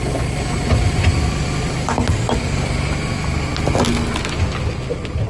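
Car tyre rolling over thick sticks of sidewalk chalk on asphalt, crushing them: a few sharp cracks about one and a half seconds in, and another crunch about three and a half seconds in, over a low steady rumble.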